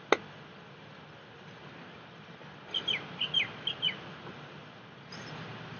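Bird chirping: about six short high chirps in quick pairs, each dropping in pitch, about three seconds in, after a single sharp click near the start.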